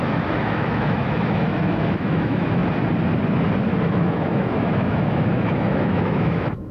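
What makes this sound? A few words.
jet aircraft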